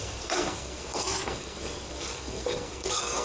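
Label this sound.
ladle stirring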